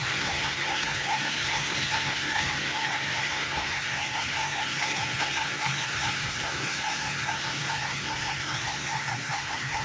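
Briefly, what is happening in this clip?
HO scale Bachmann model trains running on sectional track: a steady whirring hiss of the small electric motors and wheels on the rails.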